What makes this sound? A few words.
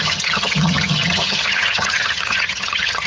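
frying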